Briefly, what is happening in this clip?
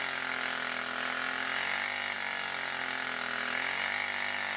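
GEET-modified 49cc bicycle engine running.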